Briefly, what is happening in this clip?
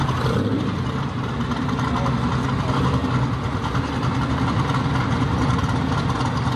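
Supercharged engine of a pro street Chevelle running at a steady low rumble as the car rolls slowly past, without revving.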